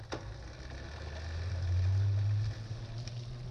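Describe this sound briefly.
Electrom light electric vehicle rolling over wet, leaf-strewn pavement, heard from a camera mounted beside its front wheel.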